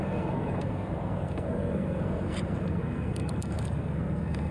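Steady low drone of piston-engined propeller aircraft flying at a distance, with a few faint ticks about halfway through.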